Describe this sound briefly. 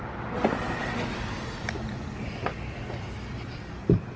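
Steady outdoor vehicle and traffic noise with a few handling knocks.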